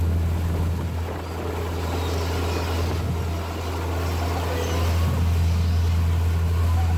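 Cruise boat's engine running with a steady low drone over the rush of the propeller wake, with a few faint gull calls around the middle.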